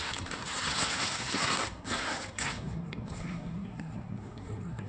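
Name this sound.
bubble wrap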